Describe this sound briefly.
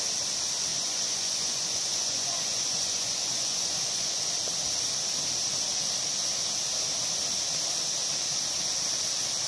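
A steady, high-pitched insect drone, of the kind cicadas make in tropical forest, runs over the constant rush of a jungle waterfall.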